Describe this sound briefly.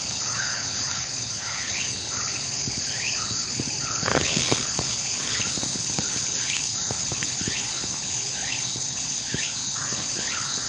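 A steady, high insect chorus buzzing without a break, with faint chirps and small clicks.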